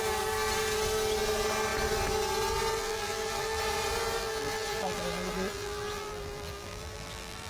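Diatone 230 mm mini quadcopter's four RCX 1806 brushless motors and propellers hovering with a steady high whine, which fades gradually as the quad flies off.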